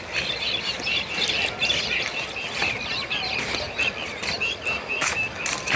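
Small birds chirping faintly and repeatedly in short notes, with two sharp clicks near the end.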